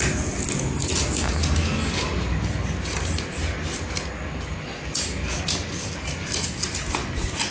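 Table knife and cutlery clicking and scraping against steel plates, with scattered sharp clicks throughout, over a low hum that fades about halfway.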